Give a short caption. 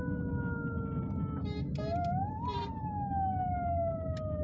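Steady road and engine noise from inside a moving vehicle, with a few light clicks.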